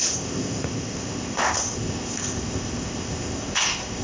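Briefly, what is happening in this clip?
Metal steaming molds knocking and clinking as they are handled and set down.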